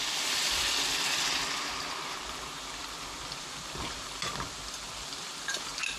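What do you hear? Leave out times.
Sliced potatoes and chicken sizzling steadily in frying pans.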